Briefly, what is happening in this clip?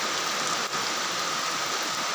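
Heavy typhoon rain falling steadily on corrugated metal roofs and waterlogged ground: an even, unbroken hiss.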